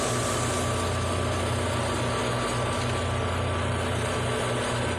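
An old Fiat 480 tractor's diesel engine running steadily under load, driving a thresher through its power take-off as pearl millet heads are fed in. The engine hum and the thresher's spinning drum blend into one steady, loud mechanical noise.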